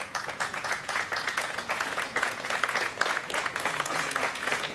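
A crowd applauding, with many hands clapping at once in a dense, uneven patter.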